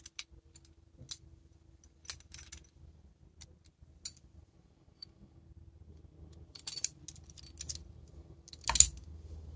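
Small metal parts of a quick-release seat post clamp, the lever and its threaded bolt, handled and worked in the fingers: faint, scattered light clicks and ticks as the lever turns on its pivot, with a louder clack about eight and a half seconds in.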